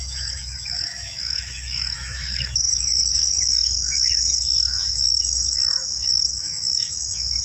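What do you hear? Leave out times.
Insects trilling in a steady, high-pitched chorus.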